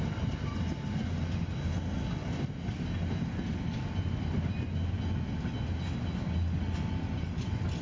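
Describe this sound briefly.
Empty steel flat wagons of a freight train rolling steadily past, the wheels clacking over the rails over a continuous low rumble.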